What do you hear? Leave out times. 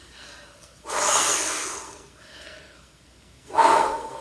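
A woman's heavy exhales from exertion during a dumbbell workout.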